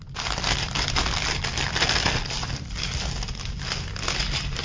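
Clear plastic packaging bags crinkling as they are handled and pulled open. It is a dense run of irregular crackly rustling that starts about half a second in.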